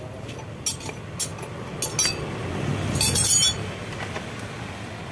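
Steel wrenches clinking on a concrete floor as they are set down: a few separate clinks, then a louder jangle of several tools together about three seconds in.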